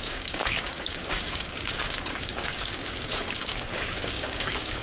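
Footsteps on a wet, muddy dirt path, with irregular light crunches and clicks over a steady low outdoor rumble.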